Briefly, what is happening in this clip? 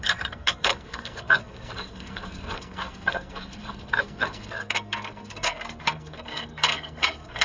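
Irregular metal clinks and clicks of steel tools being handled: a hub puller plate and its lug nuts being fitted onto wheel studs and a slide-hammer shaft threaded in.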